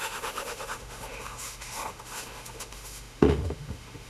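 Squeeze bottle of liquid craft glue, its applicator tip scratching and rubbing across paper as glue is spread on a cardstock backing piece. A single thump about three and a half seconds in.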